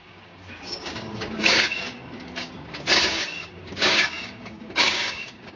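Impact wrench on a truck's front-wheel lug nuts, zipping in five short bursts about a second apart, starting nearly two seconds in, as the wheel nuts are run off.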